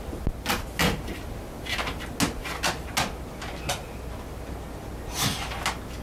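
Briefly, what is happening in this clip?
Sleeping Pembroke Welsh corgi puppies stirring: irregular small clicks and taps with faint rustling.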